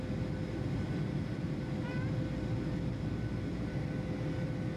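Boeing 757-200 cabin noise during the climb after takeoff: the jet engines and airflow make a steady roar, with a thin steady tone running under it.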